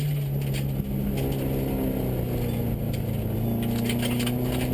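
Subaru rally car's engine heard from inside the cabin on a gravel stage: the engine note sinks steadily as the car slows for a bend, then climbs again from about three and a half seconds in as it accelerates out.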